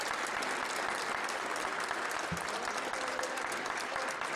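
Applause from a chamber of seated deputies: many hands clapping together, with a few nearer, sharper claps standing out above the general patter.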